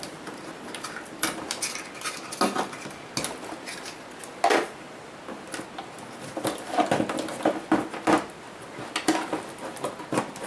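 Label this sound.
electric screwdriver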